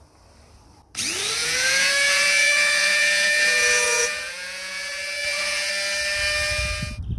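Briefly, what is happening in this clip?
Electric drill boring into the thin tin lid of an old coffee grinder.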